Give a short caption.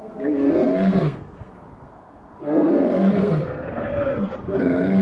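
Two male lions roaring together in a long bout. A couple of separate calls come first.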